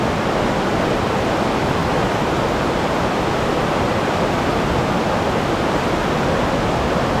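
Steady rush of creek water flowing over rocks.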